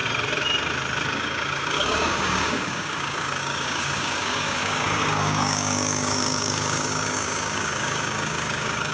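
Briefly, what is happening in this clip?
Diesel engine of a BULL HD76 76 hp backhoe loader running while the front loader scoops and lifts its bucket, engine speed rising and falling in steps as the hydraulics take load.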